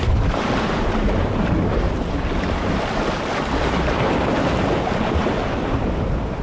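Small sea waves washing over a rocky shore: a steady rush of water that swells a little around the middle, with a low rumble underneath.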